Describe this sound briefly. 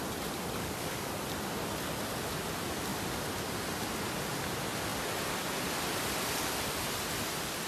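Ocean surf washing onto a beach, a steady rush that swells and ebbs as the waves come in, with some wind on the microphone.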